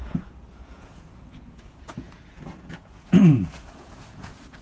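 A man's short wordless vocal sound, falling in pitch, about three and a half seconds in, with a few faint clicks and knocks around it.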